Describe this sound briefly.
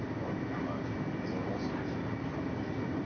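Steady running noise of an intercity train travelling at speed, heard from inside the driving cab, with a steady whine running through it and occasional faint clicks.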